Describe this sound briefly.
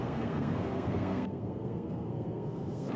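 Steady low rumble of a Mercedes-Benz E-Class creeping slowly under its automatic Parking Pilot, heard from inside the cabin.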